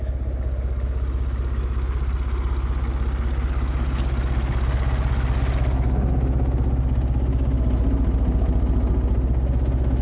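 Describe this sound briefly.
International Harvester tractor engine idling steadily while its hydraulics lower the hay mower-conditioner head.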